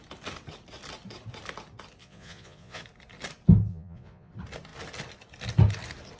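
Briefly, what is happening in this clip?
Thin plastic bag crinkling and rustling in quick, irregular crackles as a cat paws, bites and drags it.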